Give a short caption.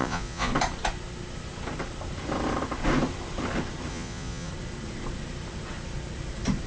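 Four electric fans running together at medium speed: a Lasko high-velocity floor fan and Lasko, Pelonis and vintage Holmes box fans, giving a steady rush of air with a faint hum. Over it come scattered knocks, clicks and bursts of rustling as someone moves about on a bed.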